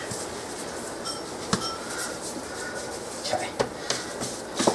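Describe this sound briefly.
Light hand-handling sounds at a kitchen countertop over a steady low room hiss.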